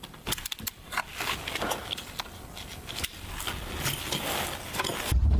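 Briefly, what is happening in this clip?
Hand tools on steel: a wrench clicking and scraping on a rusted bolt, with metal clinks and rubbing at rusty fittings.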